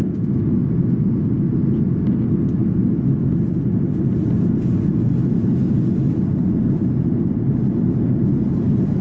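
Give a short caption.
Steady low roar inside the cabin of an Airbus A330-300 shortly after take-off: engine and airflow noise from its Rolls-Royce Trent 700 engines, heard from a window seat beside the engine.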